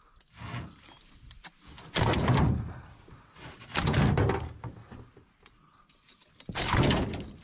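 Handling noise on an aluminum canoe's floor, with gear being moved and a tape measure pulled out across it: three noisy scrapes of about half a second each, about one and a half, three and a half and six and a half seconds in, with small clicks and knocks between.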